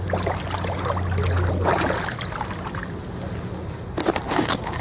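Shallow lake water sloshing around bare feet wading at the shore, then splashes and drips as a hand scoops up wet mud, ending in a sharp hit just before the end. A low hum sits underneath and fades about two seconds in.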